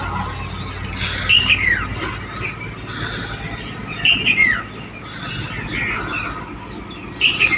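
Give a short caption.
Bird calls.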